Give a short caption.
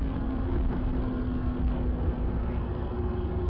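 Light-rail train running along the track, heard from inside the operator's cab.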